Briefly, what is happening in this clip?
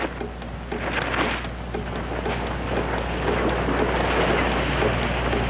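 Rustling and crashing of brush and undergrowth in irregular louder surges, over a hiss that slowly grows louder: something large pushing through the trees. A steady low hum runs underneath.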